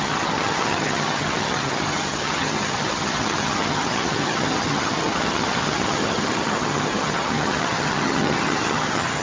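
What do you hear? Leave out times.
High-pressure water spray from a pressure-washer wand hissing steadily against a truck's body and engine bay.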